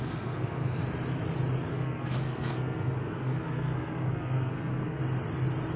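A steady low hum with an even hiss, like a running machine or motor, unchanging throughout, with two faint clicks about two seconds in.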